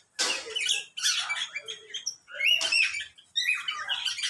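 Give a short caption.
A mixed aviary of cage birds, among them ring-necked parakeets, mynas and magpie-robins, squawking, chirping and whistling over one another in overlapping calls with short pauses.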